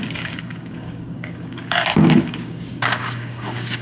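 Ice cubes clinking and cracking in a cup, in a short clatter about two seconds in and a smaller one about a second later.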